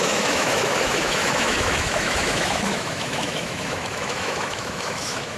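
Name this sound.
waves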